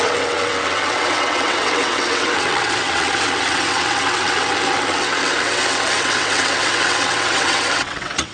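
A motor on a concrete hollow-block machine running steadily, then cutting off suddenly near the end.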